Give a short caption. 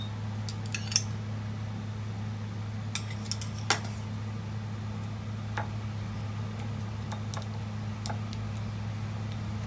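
A steady low hum throughout.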